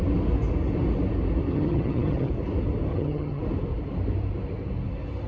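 Steady rumble of an Alstom X'Trapolis electric suburban train running at speed, heard from inside the carriage: wheels on the rails and the running gear. It eases slightly quieter toward the end.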